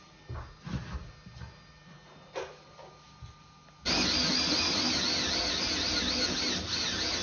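Cordless drill with a hole saw cutting into a wall. It starts suddenly about halfway through and runs steadily with a wavering whine. Before it there are a few light knocks and clicks of hands working on a pipe fitting.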